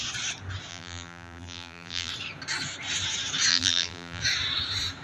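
Two cockatiels squabbling beak to beak, giving about five harsh, hissing squawks in short bursts, the loudest a little past the middle.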